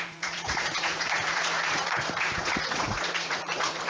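A small audience clapping: a dense patter of handclaps that starts just after the opening and begins to thin out near the end.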